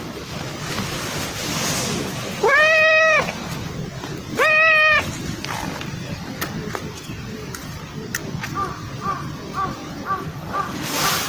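A cat meowing twice, two loud drawn-out meows about a second apart, each rising and then falling away. Near the end comes a run of short, faint chirps.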